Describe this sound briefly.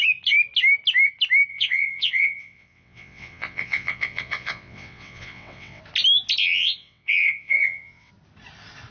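Caged green leafbird (cucak ijo) singing in phrases with short pauses between them. The phrases are runs of about eight quick downslurred whistled notes, a fast rattle, and a buzzy trill.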